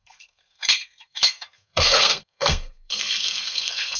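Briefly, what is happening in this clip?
Rusty antique seed planter being taken apart by hand: a string of sharp metal clicks and clanks as parts are worked loose and set down, broken by a few stretches of steady hissing or rubbing noise.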